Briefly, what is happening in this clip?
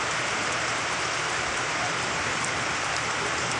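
Heavy rain pouring onto wet ground and puddles, a steady hiss.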